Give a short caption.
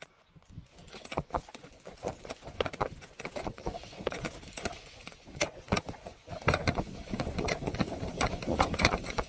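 Bicycle rattling over a bumpy dirt track: irregular clattering knocks from the mesh basket and frame.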